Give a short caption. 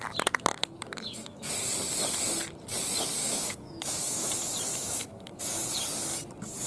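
Aerosol can of Rust-Oleum primer.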